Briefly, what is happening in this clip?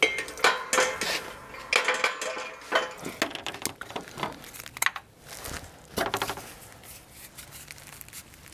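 Aerosol starting fluid sprayed into a diesel engine under the raised hood, as a cold-start aid in place of glow plugs. It ends in three short, loud hissing bursts close together, after some handling clatter of the can.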